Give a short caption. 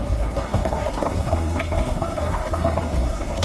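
A pot of lamb and tomato stew simmering with a steady soft bubbling, about forty minutes into cooking with the lamb nearly done, while a wooden spoon stirs through it.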